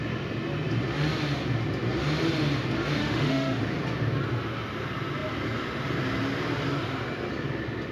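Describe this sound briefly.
Steady background of road traffic.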